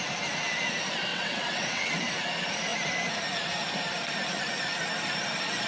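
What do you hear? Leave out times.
Children's battery-powered ride-on toy cars driving, their small electric motors and gearboxes whining steadily with a slight waver in pitch.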